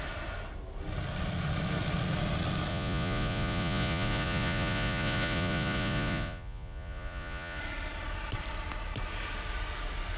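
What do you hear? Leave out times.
Hooded cobra hissing in long exhalations.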